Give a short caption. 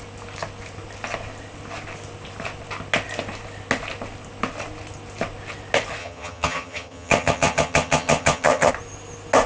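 Potato masher working boiled potatoes and pumpkin in a glass bowl, knocking and clinking against the bowl. The strokes come scattered.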